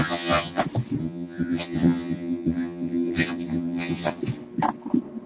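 Hands handling a freshly opened trading-card box and its contents: scattered soft clicks and taps of cardboard and card cases, over a faint steady hum.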